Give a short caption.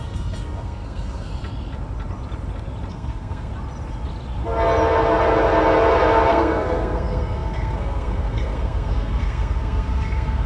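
Norfolk Southern freight train approaching, its diesel locomotives giving a low steady rumble.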